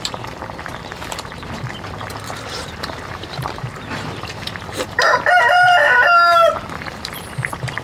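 A rooster crows once, about four and a half seconds in: one loud call lasting about a second and a half. Before it come faint spoon clinks on a bowl and soft sips.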